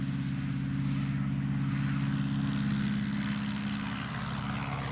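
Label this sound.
airplane engine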